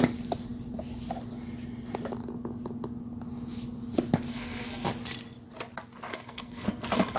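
Handling noise: scattered clicks and light knocks as the camera is moved and hands take hold of a backpack brush cutter by its plastic fuel tank, busier in the last two seconds, over a steady low hum.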